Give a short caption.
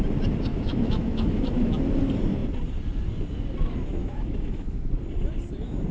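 Wind rushing over an action camera's microphone during a tandem paraglider flight: a steady low rumble.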